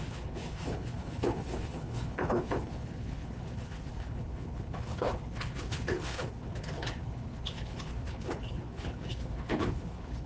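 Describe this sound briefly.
Boards and wooden pieces handled on a wooden workbench: scattered knocks, clacks and short rubbing scrapes of wood on wood, with a steady low hum underneath.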